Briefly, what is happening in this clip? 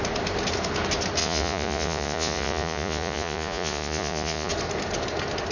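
Elgin, Joliet & Eastern diesel locomotives leading a freight train at slow speed: a steady diesel rumble under a rapid, dense clatter, getting gradually quieter.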